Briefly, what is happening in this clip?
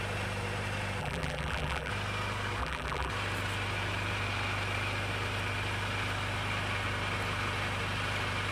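Small vintage tractor's engine running steadily as it pulls a cultivator through the corn rows, a low, even drone.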